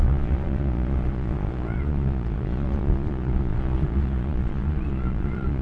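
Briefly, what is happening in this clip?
Outboard motor of a small rigid inflatable boat running at speed, its hum heard through heavy wind buffeting the microphone and the wash of the sea.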